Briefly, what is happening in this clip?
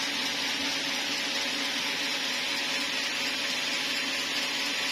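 Band sawmill running steadily without cutting, a constant hum and hiss.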